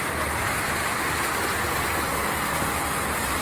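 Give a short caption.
Steady rushing outdoor ambience.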